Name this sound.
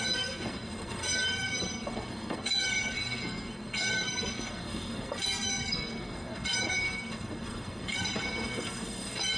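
crossing bell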